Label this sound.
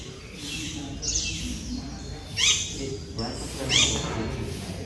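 bird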